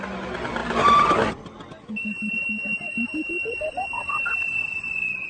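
Film soundtrack effects: a loud rushing noise that cuts off suddenly just under one and a half seconds in, then a steady high whistle-like tone joined by a quick stepped run of short notes rising in pitch.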